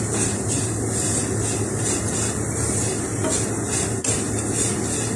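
Soya-chunk filling sizzling as it fries in oil in a non-stick pan, stirred and scraped with a wooden spatula while it is cooked dry. The sizzle and scraping swell and fade in time with the stirring strokes, a bit under twice a second.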